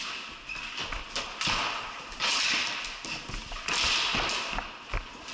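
Ball hockey play: sticks knocking a hard ball and clacking and scraping on the bare floor, a string of sharp knocks mixed with several short scrapes.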